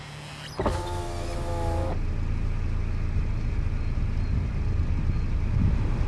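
A car engine starting: a sudden electric whine lasting about a second, then a low, steady engine rumble as it runs.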